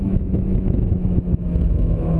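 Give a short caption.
Honda S2000 inline-four engine heard from inside the open-top cockpit at track pace.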